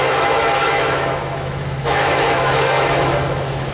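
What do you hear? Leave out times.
Norfolk Southern freight train's diesel locomotive air horn sounding a string of blasts, mostly long with short breaks between them, getting louder as the train approaches.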